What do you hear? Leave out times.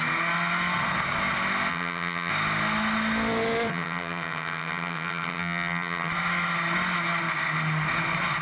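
Onboard sound of a Formula Sheane single-seater race car's engine running hard at racing speed.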